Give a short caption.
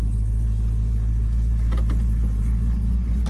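Supercharged LT4 V8 in an OBS Chevy pickup, rumbling steadily at low revs while the truck creeps along, heard from inside the cab.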